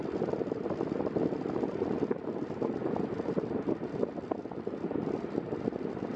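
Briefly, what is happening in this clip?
An 8-blade Mondial 40 cm 140 W fan running on its lowest speed, its airflow making a steady rush close to the microphone.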